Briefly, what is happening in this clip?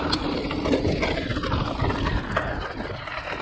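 Giant Reign E+ electric mountain bike riding down a rough enduro trail: a continuous rumble of tyres over dirt and roots, with constant rattling and knocks from the bike.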